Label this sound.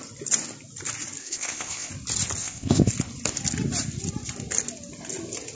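footsteps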